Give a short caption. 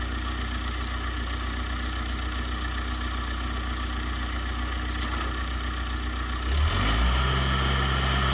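Bobcat 843 skid-steer loader engine idling.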